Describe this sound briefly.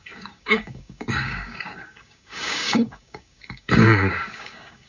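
A man reacting to the heat of a very hot chili licorice ball as he eats it.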